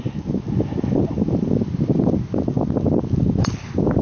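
Wind buffeting the microphone, then a single sharp click of a driver striking a teed golf ball near the end.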